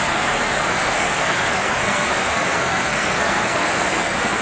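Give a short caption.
Fast, swollen river water rushing and churning over a concrete weir: a steady white-water noise that does not change.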